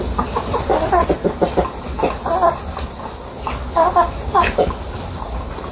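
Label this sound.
chicken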